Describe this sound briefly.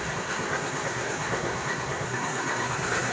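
Diesel-hauled passenger train running on the line, a steady rumble of the train in motion.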